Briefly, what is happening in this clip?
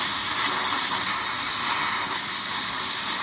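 Laser cutter cutting a pattern out of white card: a steady hiss of air blowing through the cutting head's nozzle, with a few faint ticks.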